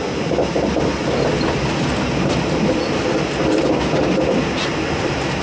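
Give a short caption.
Sleeper train carriage heard from inside as it rolls slowly into its terminal platform: a steady rumble with irregular clacks and knocks from the wheels over the rails, and a few short sharp ticks.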